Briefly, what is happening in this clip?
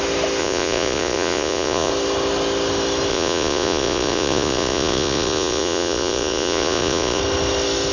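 Pressure washer running with a steady hum, its high-pressure jet hissing as it sprays into a diesel intake manifold to flush out soot.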